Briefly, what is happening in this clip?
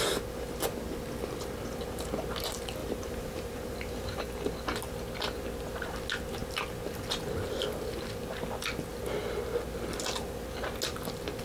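Close-miked mouth sounds of a person chewing and biting beef rib kaldereta and rice eaten by hand: wet smacks and frequent sharp clicks.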